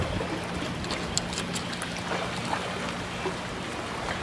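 Lake water lapping gently, with small scattered splashes and drips over a faint steady low hum.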